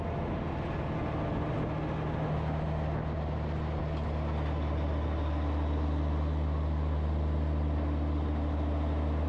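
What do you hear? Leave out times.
Diesel engine of a 1984 Peterbilt 362 cabover truck running steadily at highway speed, a steady low drone over wind and road noise.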